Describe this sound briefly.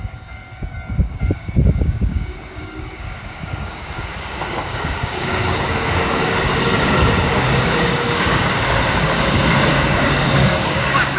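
A Japanese level-crossing alarm rings steadily while Kintetsu electric trains pass over the crossing.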